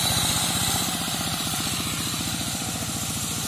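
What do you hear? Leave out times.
Single-cylinder diesel engine of a walk-behind hand tractor brush mower running steadily while it cuts through undergrowth.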